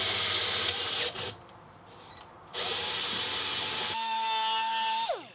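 Power drill running in two bursts with a short pause between them. The second burst turns to a steady whine and ends with the motor winding down in pitch as the trigger is let go.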